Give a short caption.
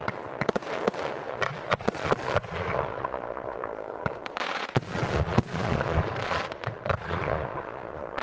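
Aerial firework shells bursting in rapid succession: many sharp bangs close together over continuous crackling, which swells and fades in waves.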